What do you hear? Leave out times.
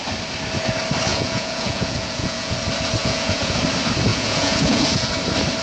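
Passenger train running at speed, heard from an open coach window: steady rumble of wheels on rail and rushing air, with a thin steady whine and now and then a sharper knock from the track.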